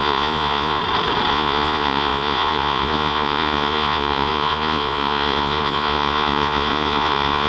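Fun Kitchen soup maker's blade motor running steadily on the pulse setting, chopping and blending the soup in the jug.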